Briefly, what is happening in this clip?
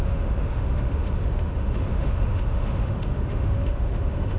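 Volvo semi-truck at highway cruising speed, heard inside the cab: a steady low drone of engine and road noise, with a faint constant whine above it.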